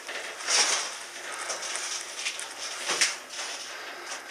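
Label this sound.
gondola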